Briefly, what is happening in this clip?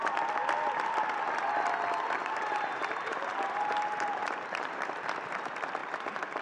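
Large crowd applauding.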